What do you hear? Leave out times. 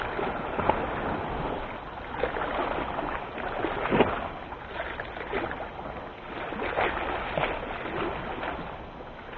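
Seawater lapping and splashing against shoreline rocks in irregular surges, with a few sharper splashes.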